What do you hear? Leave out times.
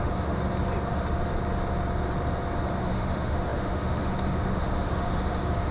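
Steady engine drone and road rumble heard inside a coach cabin moving at motorway speed, with a faint steady whine over it and a few light rattles.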